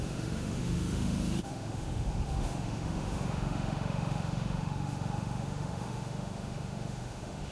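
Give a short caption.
Motorcycle engine running.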